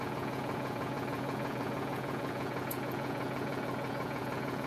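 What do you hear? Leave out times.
Sonalika tractor's diesel engine idling steadily at an even, unchanging speed, with a few brief clicks over it, about four of them in the latter half.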